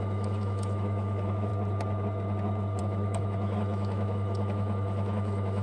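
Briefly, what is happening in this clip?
Silca AY100 key cutting machine running steadily.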